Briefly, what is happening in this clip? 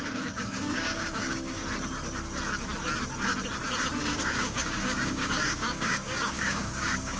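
A large flock of domestic ducks quacking continuously, many birds calling over one another at once.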